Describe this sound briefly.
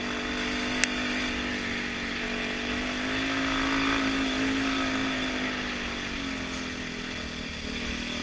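Dirt bike engine running under changing throttle.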